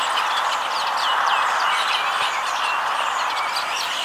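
A flock of small birds on overhead power lines, many short high chirps over a steady rushing noise.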